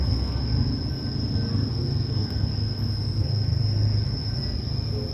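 Steady high-pitched insect drone, unbroken, over a continuous low rumble.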